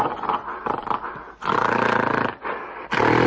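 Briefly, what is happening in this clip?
Gorilla roaring.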